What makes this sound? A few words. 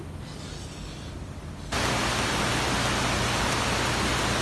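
hiss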